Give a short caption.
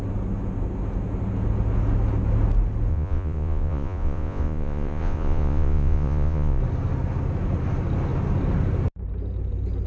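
Truck driving on a dirt road: steady low engine and tyre rumble from inside the cab.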